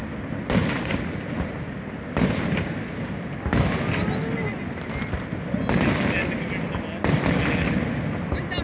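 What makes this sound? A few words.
fireworks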